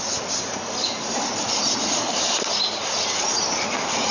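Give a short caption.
Fingers rubbing olive oil into a hand-carved birch kuksa cup, skin sliding and rubbing on the oiled wood, with a few light clicks as the cup is handled.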